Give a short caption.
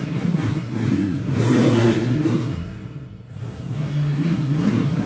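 Monster truck engine revving hard in repeated surges.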